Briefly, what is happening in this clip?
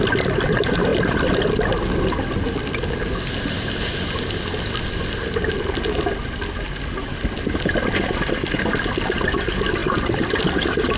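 Underwater sound through a camera housing.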